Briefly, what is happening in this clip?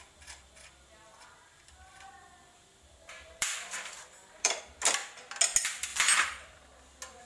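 Metal tools and parts clinking and knocking in irregular bursts as the rear wheel of a motorbike is taken off.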